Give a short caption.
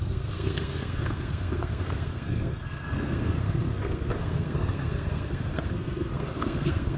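Motorcycle engine running steadily as the bike is ridden down a steep, rough off-road slope, with clattering and scraping from the bike over the rough ground.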